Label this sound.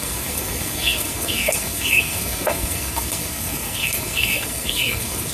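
bird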